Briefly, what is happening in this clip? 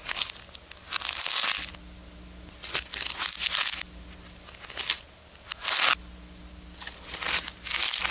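Dried, hardened clay macarons being cracked and peeled apart by hand: repeated bursts of crackling and tearing, with a few sharp snaps, separated by short pauses.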